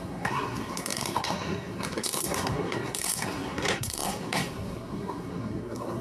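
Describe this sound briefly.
Plastic watering-can parts and a metal tool being handled and worked together, giving irregular clicks and scrapes over a steady low hum.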